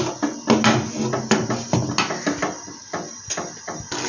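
Aluminium pressure cooker lid being fitted and twisted shut: irregular light clicks and knocks of metal on metal. About four seconds in, this gives way to a steady hiss.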